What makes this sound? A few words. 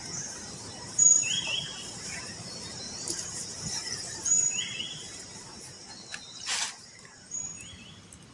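bird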